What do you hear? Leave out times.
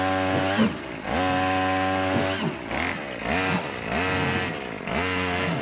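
Gasoline string-trimmer engine driving a homemade propeller in a tub of water.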